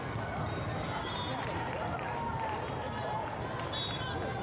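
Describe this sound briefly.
Reverberant hubbub of a large sports hall: many overlapping voices of players and spectators talking and calling, with scattered thuds of balls from play on nearby courts.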